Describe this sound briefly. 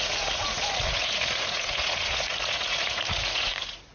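Wood campfire crackling and hissing.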